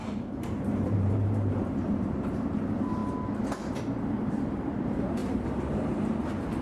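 Alstom Citadis tram standing at a stop with its onboard equipment humming steadily, broken by scattered clicks and a short beep about three seconds in.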